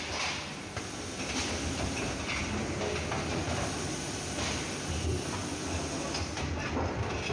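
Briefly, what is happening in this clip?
Three-phase DC butt welding machine at work: a steady low hum and hiss, broken by a few sharp knocks.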